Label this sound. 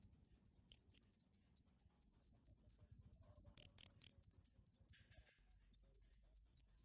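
cricket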